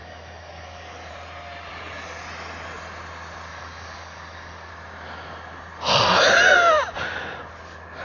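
Electric ducted fan of a small RC jet whining faintly and steadily, then a loud rush about five and a half seconds in as it passes close, its pitch falling as it goes by.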